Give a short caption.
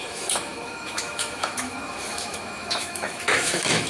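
White plastic food container being handled and tipped over a plastic plate: scattered light clicks and taps.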